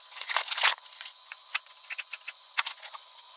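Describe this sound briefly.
Irregular clicks and rattles of a black plastic cable drag chain and small parts being handled.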